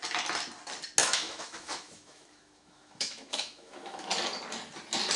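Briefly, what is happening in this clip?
Wooden toy railway being played with: train carriages clacking and rolling along wooden track.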